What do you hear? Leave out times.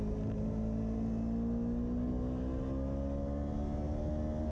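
Kawasaki Ninja 250R's parallel-twin engine under way, its note rising and falling with the throttle.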